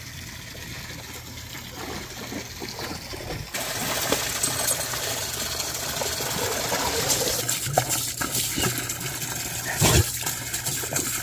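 Shallow pool water splashing and sloshing as a dog wades through it, over a steady rush of water that gets louder about three and a half seconds in. There is one brief bump near the end.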